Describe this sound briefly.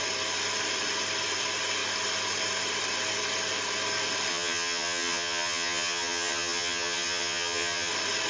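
Electric stand mixer running steadily, its beater creaming margarine in a stainless steel bowl: an even motor hum that does not change.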